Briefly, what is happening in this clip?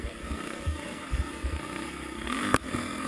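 Off-road motorbike engine running along a rough trail.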